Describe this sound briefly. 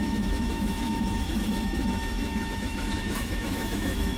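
Container freight train wagons rolling on the rails: a steady rumble, with thin high squeals from the wheels.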